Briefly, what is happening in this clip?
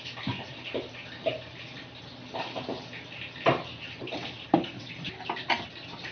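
Stainless-steel body and pan of a Tatung electric pot being handled: irregular metallic clanks, knocks and scrapes as it is lifted apart and tilted to reach the wiring.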